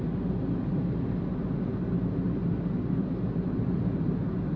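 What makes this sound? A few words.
car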